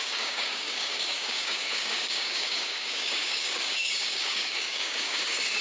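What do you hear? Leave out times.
Freight train of Chiki flat wagons loaded with long steel rails rolling past behind an EF210 electric locomotive: steady rumble and clatter of wheels over the rail joints.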